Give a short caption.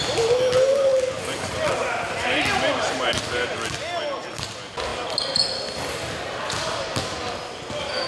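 Basketball bouncing and being dribbled on a hardwood gym floor in irregular thuds, with players' voices talking in the background.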